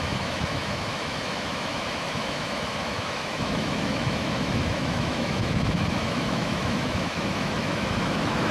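Water spilling over a weir across a stream, a steady rushing noise, with a low rumble added from about three seconds in and the rush growing louder near the end.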